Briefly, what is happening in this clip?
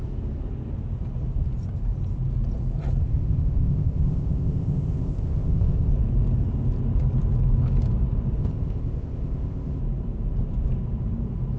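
Engine and road rumble inside the cabin of a 2016 Vauxhall Corsa with a 1.4-litre manual engine, pulling away from a standstill and running on along the road.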